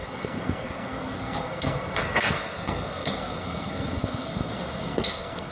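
Festo MPS modular production stations at work: pneumatic cylinders and valves giving irregular clicks and knocks over a steady background hum, the sharpest knock about five seconds in.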